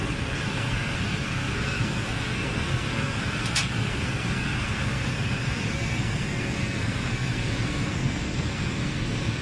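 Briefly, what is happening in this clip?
Steady whooshing noise of cooling fans and air conditioning.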